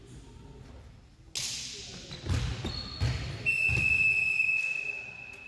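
Volleyball play in a sports hall: a sharp hit of the ball about one and a half seconds in, then several heavy thuds of the ball on the floor. A long, steady whistle blast follows, typical of a referee's whistle ending the rally.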